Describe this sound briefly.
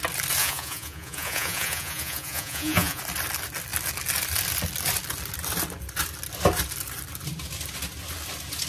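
Thin plastic crinkling and rustling as gloved hands handle food wrapped in a plastic bag, with a few sharp clicks.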